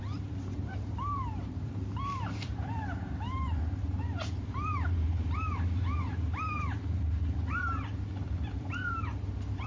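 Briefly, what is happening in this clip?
Newborn kittens mewing.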